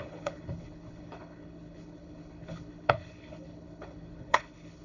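Metal spoon scooping peanut butter and knocking against the mixing bowl: a few sharp clicks, the loudest about three and four and a half seconds in, over a faint steady hum.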